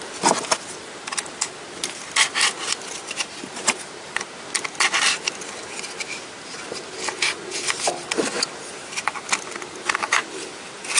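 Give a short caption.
Hard plastic pieces of a Twist Ball puzzle being handled and fitted together: irregular sharp clicks and snaps, with short stretches of plastic scraping on plastic.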